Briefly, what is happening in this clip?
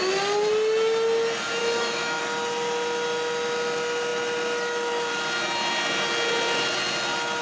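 Small woodworking router under a router table switched on with a couple of clicks and spinning up to a steady high whine.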